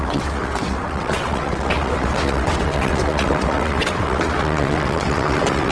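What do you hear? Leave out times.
Footsteps on stone paving, a run of irregular clicks over a steady low hum.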